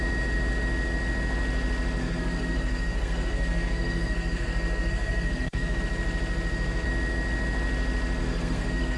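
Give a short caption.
Helicopter cabin noise: a fast, even low rotor beat under a steady mechanical whine.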